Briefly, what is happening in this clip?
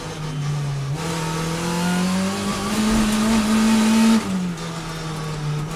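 Citroën C2 R2 Max rally car's naturally aspirated 1.6-litre four-cylinder engine at high revs, heard inside the cabin, its pitch repeatedly rising and dipping as the car is driven hard through corners.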